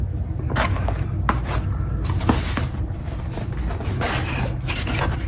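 Cardboard box being handled and opened: faint, irregular rustling and scraping of cardboard with a few light clicks, starting about half a second in.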